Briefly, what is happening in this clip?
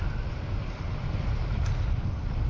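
Steady wind rush on the microphone of a moving bicycle.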